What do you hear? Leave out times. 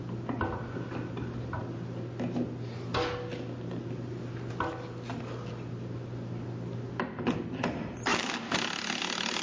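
A steel barn-door rail bolt being fitted and turned by hand, with scattered small metal clicks and scrapes.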